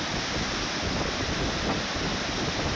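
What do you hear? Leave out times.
River rapids rushing.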